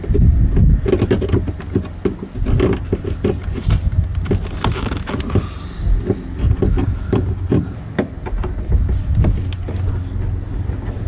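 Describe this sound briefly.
Irregular sharp clicks and knocks as a Mercedes W205 C-class door trim panel is pried off with a trim tool and lifted free, its retaining clips snapping loose.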